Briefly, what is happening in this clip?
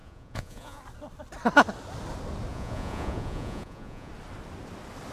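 Small waves breaking and washing up on a sandy beach, with wind on the microphone.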